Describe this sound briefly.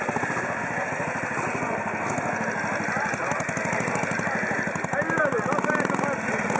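AJS 350 trials motorcycle's single-cylinder four-stroke engine running as it is ridden through an observed trials section, with people talking over it.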